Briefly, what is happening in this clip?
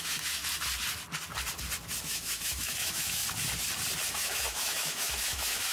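Gravel being wet-classified in an Arbor quarter-inch mesh classifier screen in a bucket of water, stirred and scraped by hand and with a metal tool.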